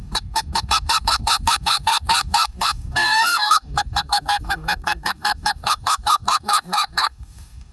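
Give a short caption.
Hand-held goose call blown in quick runs of short, high honking notes, broken by a couple of longer wavering notes, imitating geese to draw them in.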